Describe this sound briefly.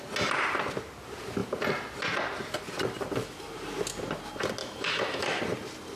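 Hand tools working bolts under a car: a 22 mm socket and wrench turning.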